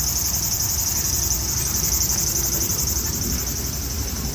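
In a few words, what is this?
insects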